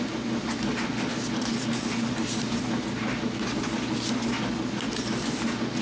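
Paper and card pages of a handmade journal being turned and handled, with soft rustles and a few sharper flicks about five seconds in, over a steady low hum.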